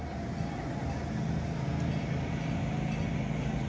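Steady low mechanical hum, like an engine or generator running, over the murmur of a crowd walking outdoors. It starts suddenly and holds level.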